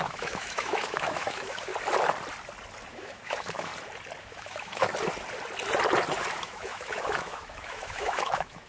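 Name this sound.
lake waves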